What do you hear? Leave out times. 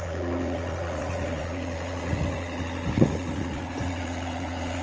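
A skid steer loader's engine idling steadily, a constant low hum.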